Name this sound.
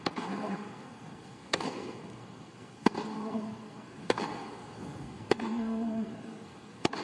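tennis rally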